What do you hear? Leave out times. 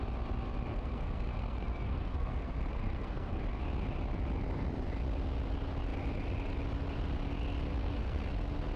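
Motorcycle riding at highway speed with heavy wind noise on the microphone. Under it the TVS Apache RR 310's 312 cc single-cylinder engine pulls hard from about 105 toward 150 km/h.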